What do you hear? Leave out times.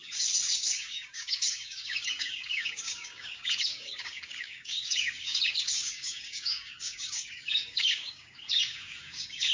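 A group of budgerigars chattering and warbling together: a continuous, busy high twitter with louder squawks breaking through now and then.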